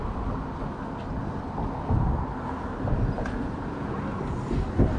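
Steady low rumble of wind buffeting the microphone, with a few brief faint clicks.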